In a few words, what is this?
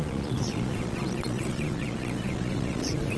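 golf putt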